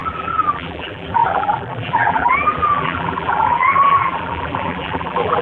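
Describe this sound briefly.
Domestic cat meowing repeatedly: about five squeaky meows that rise and fall in pitch, three long and two short. The calls sound like a squeaky door.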